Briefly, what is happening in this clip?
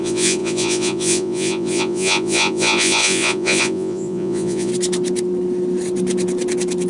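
A paintbrush worked over painted wood: repeated scratchy rubbing strokes of the bristles against the surface, with a faint steady hum behind.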